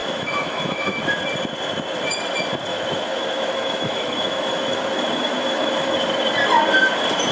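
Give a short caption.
English Electric Class 20 diesel locomotive running at low speed.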